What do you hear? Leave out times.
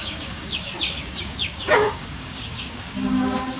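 Outdoor bird ambience.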